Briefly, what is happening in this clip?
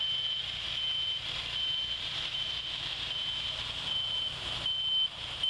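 Wood-Mizer LT70 and other portable band sawmills running: a steady engine din with a constant high hiss. Short high beeps sound a few times.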